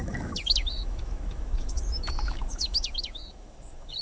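Small birds chirping in three short bursts of quick, high, up-and-down notes, over a steady low outdoor rumble.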